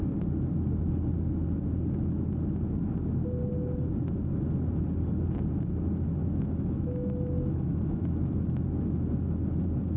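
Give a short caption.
Boeing 737-900ER's CFM56 jet engines and rushing air, a loud, steady low rumble.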